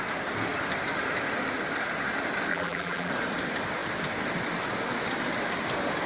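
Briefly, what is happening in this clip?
5-inch-gauge ride-on miniature train rolling along its track, its wheels clicking over the rail joints.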